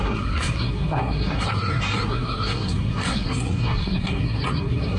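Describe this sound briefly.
Knife cutting into a whole jackfruit, a run of sharp knocks, with chickens and birds calling around.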